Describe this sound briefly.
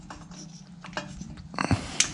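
Light metal-on-metal clicks and clinks of a header bolt being started by hand through a long-tube header's flange into the cylinder head.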